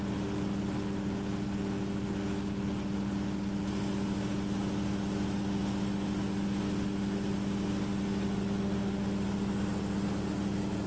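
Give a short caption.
Large 1250 kVA diesel generator set running steadily close by, a loud unchanging engine hum.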